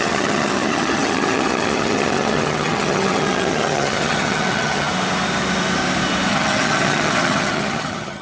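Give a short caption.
Diesel engines of Valtra tractors working under load on a silage pit, pushing and climbing the grass with buck-rakes, the engine note rising and falling slightly.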